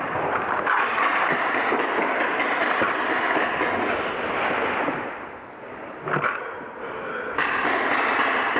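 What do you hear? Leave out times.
Rapid paintball fire echoing in a large indoor hall: many markers popping in dense, overlapping strings of shots.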